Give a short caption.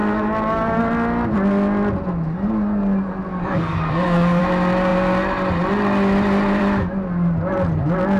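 Renault Clio Sport rally car's four-cylinder engine pulled hard, heard from inside the cabin. The revs climb steadily and drop at each gear change, several times, with brief lifts for corners.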